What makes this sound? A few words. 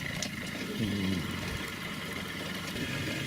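vehicle engine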